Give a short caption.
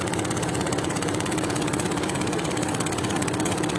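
Wooden longboat's engine running at a steady speed, one unchanging drone, over the rushing hiss of the bow wave.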